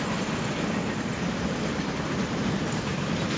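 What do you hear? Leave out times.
Diesel locomotive of a freight train passing close by.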